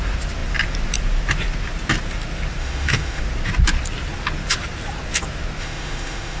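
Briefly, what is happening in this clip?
Plastic LEGO bricks being handled and pressed onto a model: faint, scattered sharp clicks.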